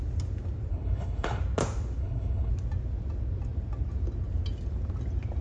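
Avocado oil poured from a glass bottle into an empty ceramic-coated pan, with two sharp clicks close together about a second in, over a steady low hum.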